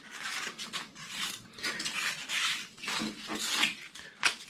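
Bare 5mm foam board parts rubbing and scraping against each other as they are prised apart and slid in and out of their slots, in a series of short rubs.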